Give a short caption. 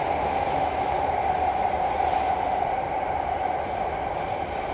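SMRT C151B metro train heard from inside the carriage while running.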